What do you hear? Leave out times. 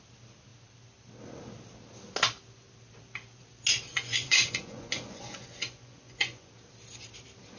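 Hard plastic toy eggs and small plastic toys clicking and clattering against each other as hands dig through a box of them.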